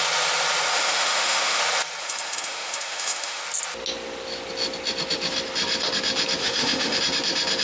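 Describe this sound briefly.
Sharp small clicks and taps of hand tools and wires being handled at an electric motor's stator.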